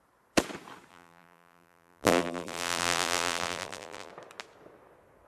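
Panda Festival Bombenrohr 30 mm bomb tube firing: a sharp launch bang, then about a second and a half later a louder burst as the shell breaks in the air. A dense crackle follows the burst and fades out over about two and a half seconds.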